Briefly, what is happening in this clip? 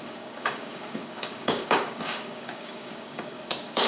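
A dozen or so scattered sharp taps and light slaps of hands working bread dough on a wooden board.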